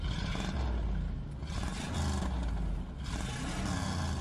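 Car engine running and revving loudly, a heavy low drone with a rushing noise that swells several times.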